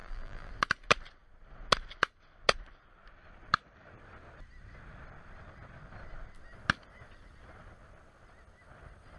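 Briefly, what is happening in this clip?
A large flock of snow geese honking steadily overhead, with shotgun shots fired into the flock.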